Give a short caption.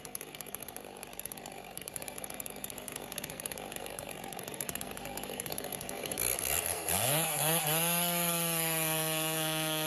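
Two-stroke Stihl chainsaw bucking a log. It idles.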